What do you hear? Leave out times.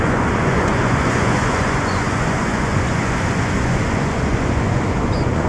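Surf breaking and washing on a sandy beach, with wind on the microphone, as a steady rushing noise.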